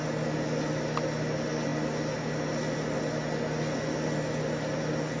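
Steady low electrical or appliance hum with an even hiss of room tone, and two faint small ticks, one about a second in and one near the end.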